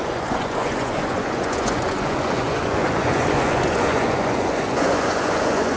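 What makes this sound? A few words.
ocean surf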